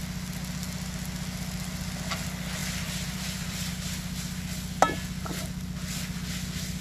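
A spatula stir-frying thin vermicelli noodles in a wok, scraping and tossing them over a steady sizzle and a low hum. A sharp ringing clang of the spatula against the wok comes about four and a half seconds in, then a smaller knock.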